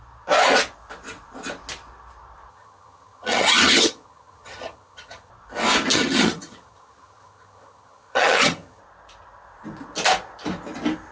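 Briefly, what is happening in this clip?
Metal scriber scratching along steel sheet in a series of short, irregular strokes, marking the outline of a repair panel onto the car body for cutting.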